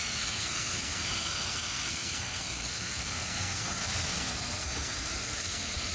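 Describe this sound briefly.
Garden hose spraying water in a steady stream onto freshly seeded soil.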